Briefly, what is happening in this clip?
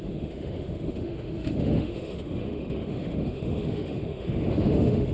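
Mountain bike riding over a dirt track: a loud low rumble of tyres and wind on the handlebar-mounted camera.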